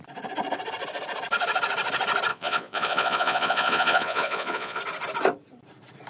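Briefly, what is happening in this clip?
Hitachi cordless drill and a cordless impact driver run in repeated short bursts, drilling pilot holes and driving screws into wooden hull panels.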